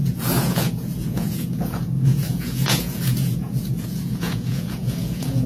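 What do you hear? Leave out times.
Hands rustling and rubbing a plush fabric blanket and stiff paper while wrapping a doll, in soft irregular scrapes, over a steady low hum.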